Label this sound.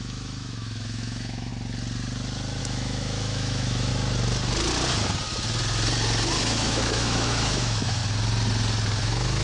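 ATV engine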